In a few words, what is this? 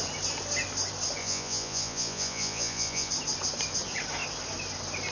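insect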